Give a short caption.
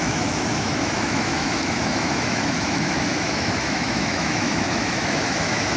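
Heavy, muddy floodwater pouring over the rock ledge of a reservoir's overflow waterfall: a steady, loud rushing noise.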